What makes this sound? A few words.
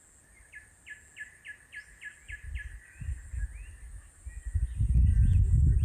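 animal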